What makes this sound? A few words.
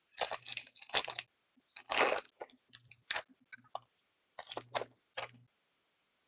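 card pack wrapper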